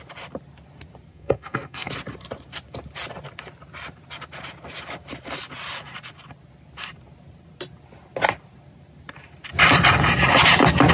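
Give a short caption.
A knife and fork cutting into a homemade strawberry cream tart with a crumbly crust. A few faint clicks.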